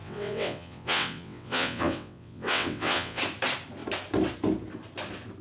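Sharp knocks and clatter of a heat pump dryer's sheet-metal casing and panels being handled, about a dozen in quick, uneven succession.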